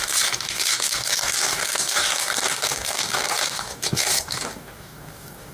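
Foil booster-pack wrapper crinkling and crackling as it is torn open and pulled apart by hand, stopping about three-quarters of the way through.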